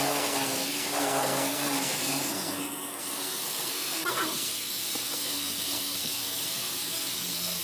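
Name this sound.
hiss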